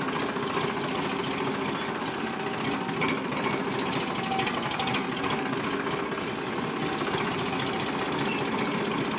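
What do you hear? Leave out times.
Sonalika DI 745 tractor's diesel engine running steadily as the tractor drives along, heard up close from the open driver's seat beside the exhaust stack, a continuous rapid clatter at an even speed.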